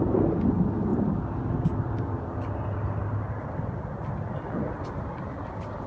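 Outdoor city ambience: a low, steady rumble that slowly fades, with a few faint ticks.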